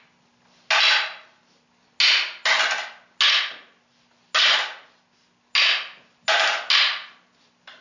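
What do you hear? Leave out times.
Hand-held fighting sticks clacking against each other in a double-stick partner drill: about a dozen sharp cracks at an uneven pace, often two in quick succession, each fading out over a moment.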